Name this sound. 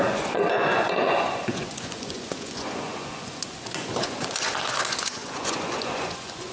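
pork crackling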